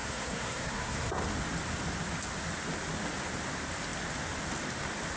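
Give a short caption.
Heavy rain mixed with hail pouring steadily onto a waterlogged paved yard and garden plants.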